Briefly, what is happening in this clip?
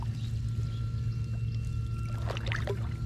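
Water splashing and pouring off a wet cast net as it is hauled in by hand, in two bursts.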